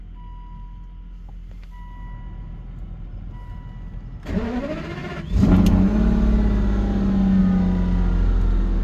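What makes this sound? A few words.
car engine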